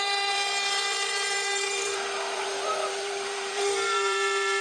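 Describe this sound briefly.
The 1.5 kW spindle of a JCUT 1212A CNC router whines at a steady high pitch while its bit carves letters into a board. A rougher rasp of cutting rises over the whine now and then as the bit moves through the material.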